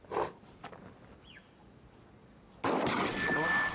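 A single pistol shot a little under three seconds in, fired at a water-filled plastic bottle target and knocking it over; loud sound carries on after the shot.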